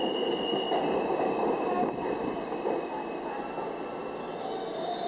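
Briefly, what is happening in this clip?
An R68-series New York City subway train pulling into the station on steel rails.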